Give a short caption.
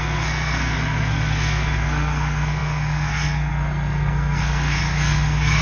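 A steady engine drone with a low hum.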